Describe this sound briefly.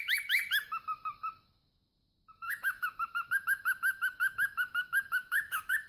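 Cockatiel chirping in long runs of quick, evenly repeated notes at a slightly wavering pitch.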